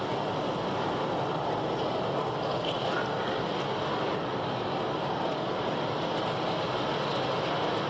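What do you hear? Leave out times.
Ocean surf: a loud, steady roar of breaking waves, dense and even, with no single wave standing out.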